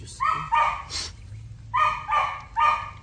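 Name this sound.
dog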